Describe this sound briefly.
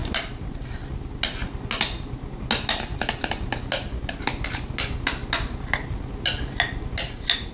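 A spoon scraping and tapping against a glass mixing bowl as thick batter is scraped out into a glass baking dish.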